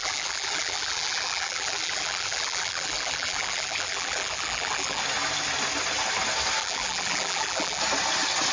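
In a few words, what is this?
fountain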